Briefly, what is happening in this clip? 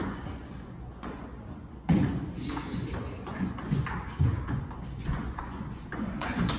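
Table tennis rally.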